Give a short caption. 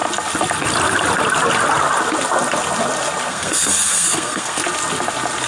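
Underwater sound of a scuba diver's regulator.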